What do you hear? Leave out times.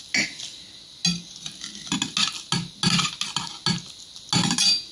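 Kitchen knife cutting through a Spanish omelette, its blade knocking and scraping against the plate in a string of sharp clicks, some close together, about a dozen in all.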